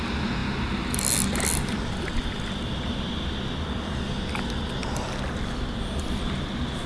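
Wind buffeting the microphone in a steady low rumble. About a second in comes a brief rasping whirr from an Okuma Inspira spinning reel as line is wound in against a hooked mullet.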